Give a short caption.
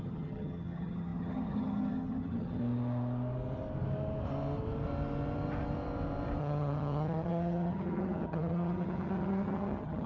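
Yamaha MT-09 SP's inline-three engine through an Arrow full exhaust system, under way.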